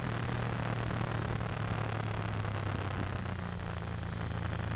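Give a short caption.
Motorcycle engine running while riding, its note rising and falling with the throttle.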